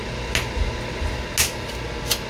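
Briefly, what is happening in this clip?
Stone point being flaked by hand.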